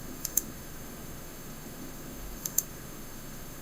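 Computer mouse clicks: two short pairs of sharp ticks, one about half a second in and one near three seconds in, over a faint low room hum.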